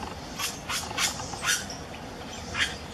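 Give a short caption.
Plain parakeets giving short, shrill, high-pitched calls at irregular intervals.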